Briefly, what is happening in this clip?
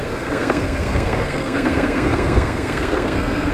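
Mountain bike riding down a dry dirt singletrack: a steady rumble of wind over the microphone and the tyres rolling over dirt and pine needles.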